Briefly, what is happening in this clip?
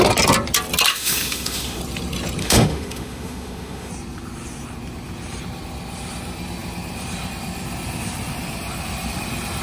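Some handling noise.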